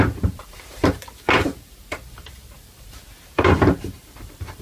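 Wooden blocks and a clamp knocking and clattering against the edge of a workbench as they are fitted and tightened: a handful of separate knocks, the loudest about one and a half seconds in and a bunch about three and a half seconds in.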